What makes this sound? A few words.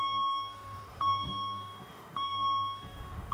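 crossing bell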